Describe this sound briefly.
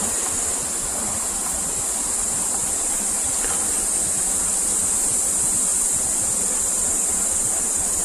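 Steady, high-pitched chorus of crickets stridulating without a break.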